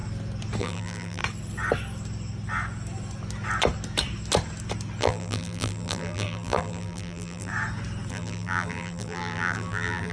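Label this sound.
knocking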